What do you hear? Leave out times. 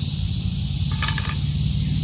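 A steady, high-pitched drone from a chorus of insects in the woods, with a few light knocks and clinks as a skillet and small stove are handled.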